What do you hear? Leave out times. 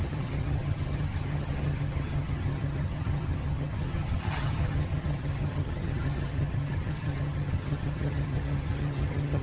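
Ford 390 V8 idling with a steady low rumble through glasspack mufflers while the 1964 Thunderbird's power convertible top mechanism runs, raising the rear deck lid and folding the top.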